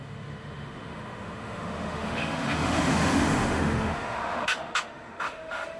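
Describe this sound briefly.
Race convoy vehicles driving slowly past close by.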